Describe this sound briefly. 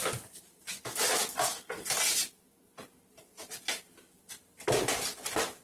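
Empty cardboard 12-pack soda box being batted, pounced on and skidded across a tile floor by kittens: irregular bursts of scraping, rustling and knocking, with a few short quiet pauses.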